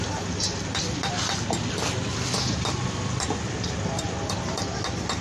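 Carpenter's pincers working on nails in a wooden frame: irregular, sharp metallic clicks and clinks, about a dozen of them.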